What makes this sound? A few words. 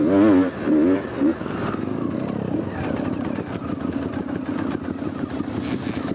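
dirt bike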